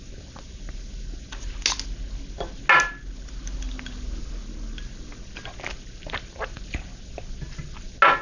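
A drinking glass handled at a desk while someone drinks: two sharp clinks about two and a half and eight seconds in, with small clicks and quiet mouth sounds between.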